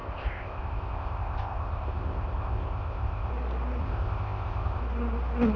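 A mass of loose honey bees buzzing in a steady drone as they pile up and regroup, with occasional louder buzzes passing close, over a constant low hum. A short louder sound comes near the end.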